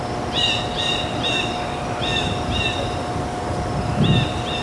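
Osprey calling from its nest: a run of five short, high whistled calls in quick succession, then two more near the end. A brief low thump comes about four seconds in.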